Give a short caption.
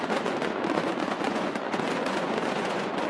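Skyscraper fireworks display firing in a dense, unbroken barrage: countless crackles and pops merging into a steady rattle.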